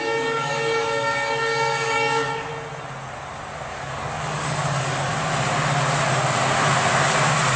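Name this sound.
train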